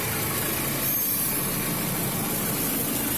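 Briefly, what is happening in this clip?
General Electric diesel-electric locomotive passing close with a heavy engine rumble, hauling its train past a level crossing.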